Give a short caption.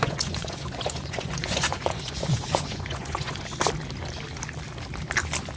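A litter of one-month-old American Hairless Terrier puppies lapping and slurping food from a shared platter: a steady patter of many small wet clicks and smacks.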